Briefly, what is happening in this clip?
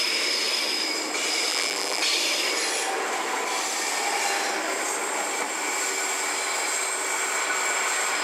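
Renfe Class 450 double-deck electric multiple unit pulling out and rolling past at low speed.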